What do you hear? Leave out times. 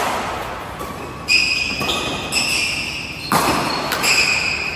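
Badminton rally.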